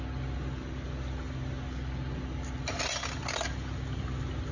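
Steel pedicure instruments clinking against each other in their metal case: a quick cluster of sharp metallic clinks about three seconds in, over a steady low hum.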